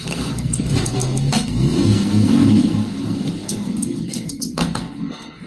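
Clicks of a smartphone's housing and parts being handled, two of them sharp, about one and a half seconds in and near the end, over a low engine-like rumble of a vehicle running in the background that is loudest around the middle.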